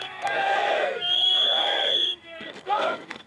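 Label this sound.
team chant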